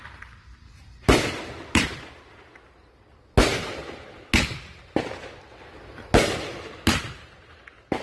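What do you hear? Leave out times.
A 16-shot, 500-gram consumer fireworks cake firing its shots.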